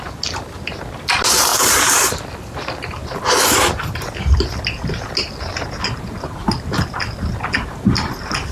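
Close-miked eating of stir-fried yakisoba noodles: chewing and small wet mouth clicks, with two louder airy bursts about one and three seconds in.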